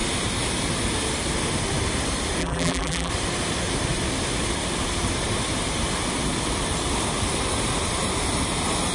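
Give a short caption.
Water of a waterfall rushing steadily over rocks, a continuous even rush with no breaks.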